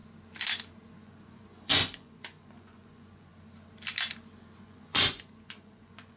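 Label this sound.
airsoft revolver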